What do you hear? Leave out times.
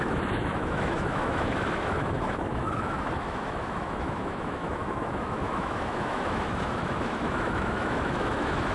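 Wind rushing over the camera's microphone as the paraglider flies, a steady loud buffeting that swells and eases a little.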